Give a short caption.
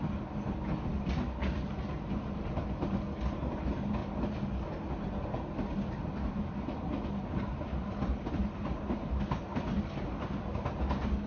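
Toyama Chiho Railway electric train running along the main line, heard from on board: a steady rumble of wheels on rail with a low hum and scattered clicks of the wheels over rail joints.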